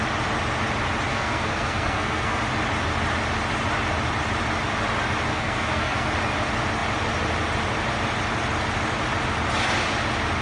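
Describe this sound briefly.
Steady low rumble and hum of diesel train engines running in a station.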